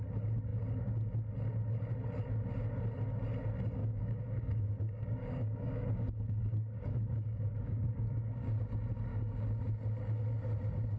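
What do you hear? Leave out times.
Steady, loud, dull rumble of a bicycle ride picked up by a handlebar-mounted GoPro Hero 2: road and handlebar vibration with wind on the camera, and city traffic under it.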